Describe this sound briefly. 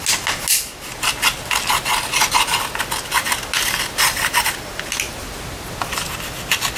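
Pressed eyeshadow scraped out of a plastic toy makeup palette with a small tool.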